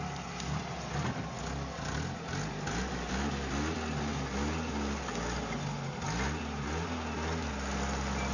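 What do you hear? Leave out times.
UAZ-469 off-road vehicle's engine working under load in a deep rut, running steadily and revving up in short rising bursts several times.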